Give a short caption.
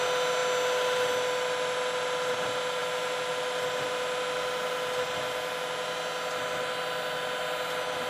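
Fanuc Alpha-T14iA Robodrill drilling and tapping center running a program: a steady machine whine made of several held tones.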